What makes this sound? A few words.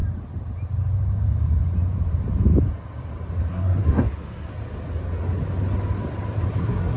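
vehicle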